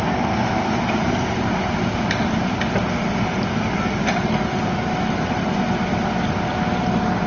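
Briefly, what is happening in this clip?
JCB backhoe loader's diesel engine running steadily as it works its front loader bucket, with a higher whine that comes and goes and a few sharp knocks.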